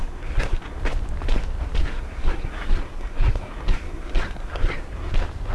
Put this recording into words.
round walk in the city park near midnight with full moon rising, variety of fallen leaves, fluid ambiance with rivulets due to intense rainy day - part 1